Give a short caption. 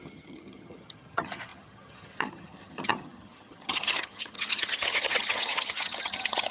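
A plastic snack bag crinkling loudly as it is opened and handled.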